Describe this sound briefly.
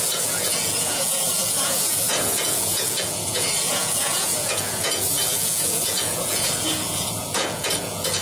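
Pasta in a cream sauce sizzling in a stainless steel frying pan while a long steel spoon stirs and scrapes it around the pan.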